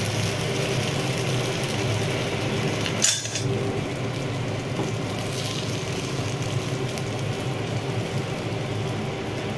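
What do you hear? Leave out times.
Kitchen clatter from stir-fried noodles being tipped out of a plastic colander into a wok and handled with utensils.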